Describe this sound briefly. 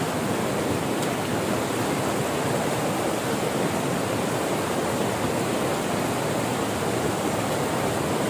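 Steady rush of flowing water, an even noise without breaks.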